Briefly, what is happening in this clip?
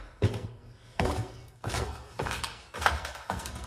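Footsteps going down a flight of basement stairs.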